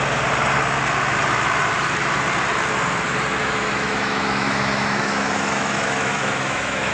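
Massey Ferguson tractor diesel engine running hard under load, straining on a tow chain, at a steady loud level throughout.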